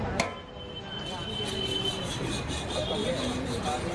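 Busy dosa-stall ambience: a sharp knock about half a second in, then quick, repeated clinks and scrapes of a metal spatula on the flat dosa griddles, over crowd chatter.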